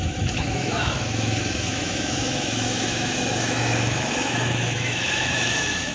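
A motor vehicle's engine running steadily, a low drone that swells slightly about four seconds in.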